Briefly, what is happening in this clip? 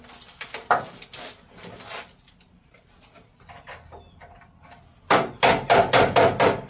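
Scattered metal clinks.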